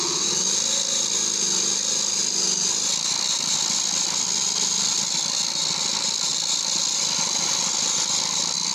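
Small 5-volt DC drive motor of a toy radio-controlled car running under load with its wheels on a board, drawing about 2 amps: a loud, steady high-pitched whir. Its pitch wavers for the first two or three seconds, then holds steady.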